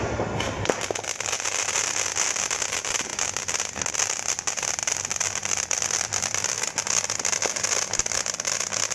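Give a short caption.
Dragon Fireworks Fortune Fountain, a crackling ground fountain firework, burning with a steady hiss and dense, rapid crackling.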